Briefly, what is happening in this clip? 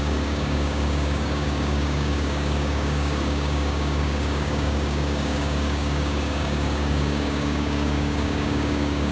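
Heavy work machinery's engine running steadily at one speed, an even low drone that does not change.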